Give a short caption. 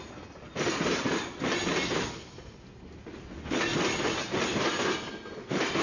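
Freight train of tank cars and boxcars rolling past close by.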